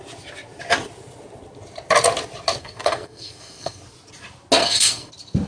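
A scatter of light clicks and clinks from small hard parts being handled, irregularly spaced, the loudest about four and a half seconds in.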